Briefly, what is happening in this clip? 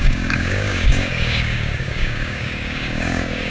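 GY6 scooter's single-cylinder four-stroke engine, big-bored to 82cc, revving up and easing off again and again under hard riding. Sharp knocks and clatter from the scooter jolting over bumps cut in several times.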